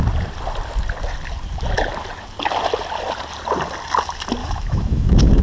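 A hooked bass splashing and thrashing at the surface close to the bank as it is reeled in, with wind rumbling on the microphone, heaviest near the end.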